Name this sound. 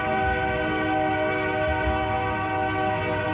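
train horn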